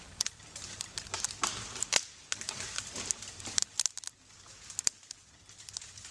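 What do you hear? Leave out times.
Irregular sharp clicks and pops from a poplar's felling hinge as its wood fibres crack under bending.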